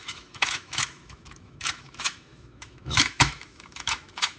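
Irregular plastic clicks and snaps from the M.A.S.K. Hurricane toy car as its roof panel is pushed shut and its body pressed down to latch it back into car mode, with a louder, heavier knock-and-rattle a little past three seconds in. A part is not catching at first, so it is pressed several times.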